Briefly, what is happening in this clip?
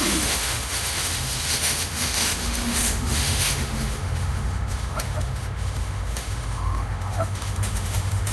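A long-handled digging tool working into soil and dry leaf litter, with sharp scrapes and crunches.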